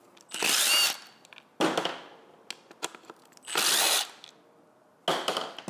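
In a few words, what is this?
impact driver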